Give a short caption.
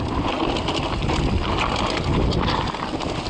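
Mountain bike descending a rocky trail at speed: a continuous clatter of tyres over loose stones and the bike rattling over bumps, under a rumble of wind on the camera microphone.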